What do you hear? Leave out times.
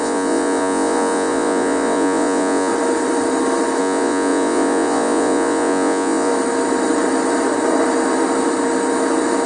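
TIG welding arc on steel, hissing steadily with a constant electrical hum as filler rod is fed in to plug-weld a damaged bolt hole shut.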